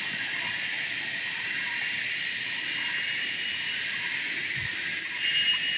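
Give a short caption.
Steady high-pitched hiss of outdoor background noise.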